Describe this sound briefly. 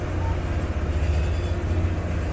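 Steady low engine drone of a Venice vaporetto water bus under way, with a few faint steady hums above the rumble.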